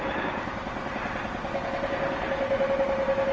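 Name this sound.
engine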